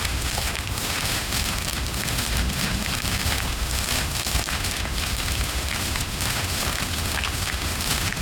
Vyskov, Czech Republic - Black water spraying from a leak in the rusty pipes
Rusty pipes carry dirty water to the settling pools pass here now covered with course grass. The pipe has sprung a leak.